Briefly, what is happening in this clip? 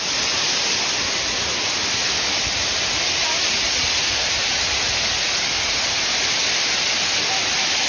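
Waterfall.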